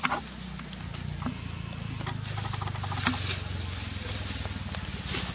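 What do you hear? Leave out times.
Outdoor ambience: a steady low rumble with a few sharp clicks over it.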